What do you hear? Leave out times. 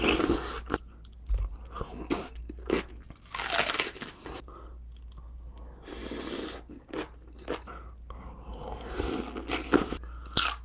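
A person biting into and chewing crunchy raw vegetables close to the microphone.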